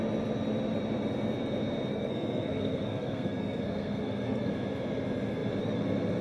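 Bugatti Veyron's quad-turbocharged W16 engine and tyre noise heard from inside the cabin while cruising steadily: an even rush with a faint high whine running through it.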